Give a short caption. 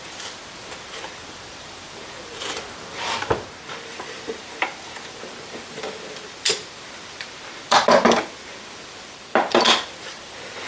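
Bench-work handling sounds: scattered light taps and clicks as a thin wooden strip is fitted against a wooden box and taped in place.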